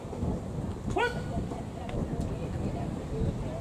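Low rumble of wind buffeting the microphone on an open ballfield, with one short rising shout from a person about a second in and faint voices afterwards.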